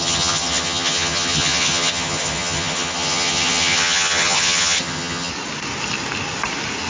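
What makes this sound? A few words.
sizzling food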